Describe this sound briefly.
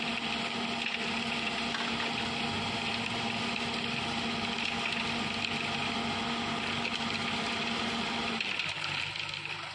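Diesel engine of an Ajax Argo 4300 self-loading concrete mixer running steadily with a constant hum.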